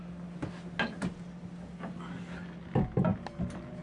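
Scattered metal knocks and clinks as an electric drive motor is handled and offered up to its gearbox, over a steady low hum.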